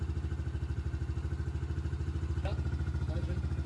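Small pit bike engine idling with a steady, fast pulsing putter, getting louder shortly before the end.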